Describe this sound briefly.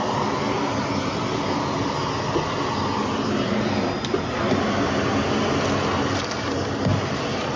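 Shark stick vacuum running steadily on carpet with its brushroll spinning, picking up small debris.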